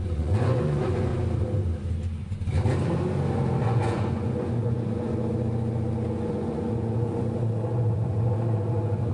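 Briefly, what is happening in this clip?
The 2000 Mustang Cobra R's V8, now running a 5.8-litre aluminium block, rumbling at low revs with small rises and falls in engine speed as the car creeps forward under light throttle.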